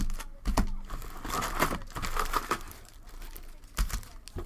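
Hands crinkling and tearing open basketball card pack wrappers and handling the cards, in irregular crackly bursts with a few sharp clicks.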